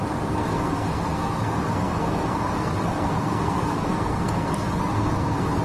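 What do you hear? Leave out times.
Cabin noise inside an Airbus A380 landing.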